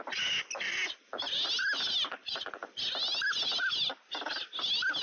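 A flock of northern pintails calling, with short rising-and-falling whistles repeating over a dense, raspy chatter of quacks and calls.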